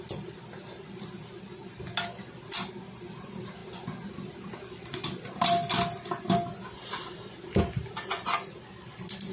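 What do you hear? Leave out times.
Small metal hardware being handled: irregular clicks and clinks as a steel mounting plate, bolts and a metal mic adapter bracket knock together, a few with a short ring.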